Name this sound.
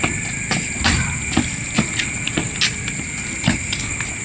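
insects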